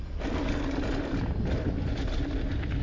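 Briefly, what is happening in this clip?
Mountain bike descending a dirt trail at speed: loud, steady wind rush over the handlebar-mounted microphone with tyre noise on packed dirt. A few short pitched squeals rise and fall over it.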